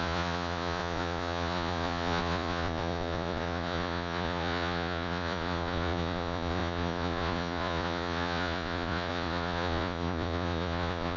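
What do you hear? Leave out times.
Steady rush of airflow over the onboard camera's microphone on a 4.5 m Valenta Salto H101 radio-controlled glider in flight. It swells and eases slightly, with no motor heard.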